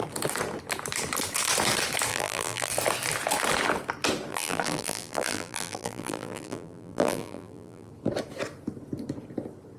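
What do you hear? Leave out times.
Thin clear plastic blister packaging crinkling and crackling as toy figures are pried out of their moulded pockets.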